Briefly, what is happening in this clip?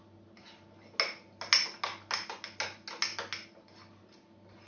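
Spoon clinking quickly against the sides of a small ceramic bowl while stirring lemon juice into a thick yogurt-and-mayonnaise garlic dip. There are two bouts of stirring.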